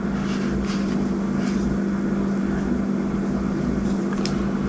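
A steady low mechanical hum with an even pitch, the kind a fan or air conditioner makes, with a couple of faint light clicks near the end as small metal and plastic reel parts are handled.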